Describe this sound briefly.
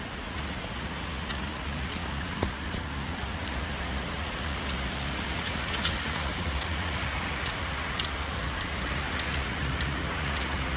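Riding a bicycle through town traffic: a steady low rumble of wind and road noise on the bike-mounted microphone.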